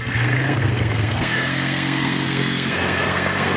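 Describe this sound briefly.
Polaris ATV engine running as it is ridden, its pitch rising and falling as it revs up and eases off. A few brief, loud low thumps break in, and the sound changes abruptly several times.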